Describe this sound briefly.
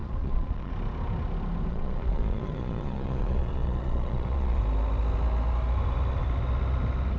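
Steady low rumble of a car driving on city streets: engine and road noise with no sharp events.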